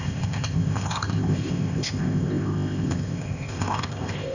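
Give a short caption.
Metal utensils clinking against a steel stockpot and serving tray as soup is ladled and served, a scattered series of sharp clinks over a steady low traffic hum and background voices.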